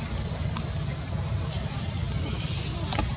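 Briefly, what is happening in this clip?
Steady high-pitched drone of an insect chorus, unbroken throughout, over a low steady rumble.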